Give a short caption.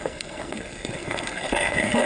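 Muffled underwater sound picked up by a submerged camera: water moving and gurgling, with irregular small bubbling bursts.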